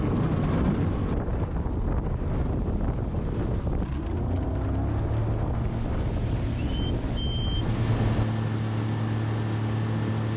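New Mercury four-stroke outboard motor opened up and running at speed on a jon boat, with wind buffeting the microphone and water spraying off the hull. About two-thirds of the way through, the engine's steady hum comes through more clearly.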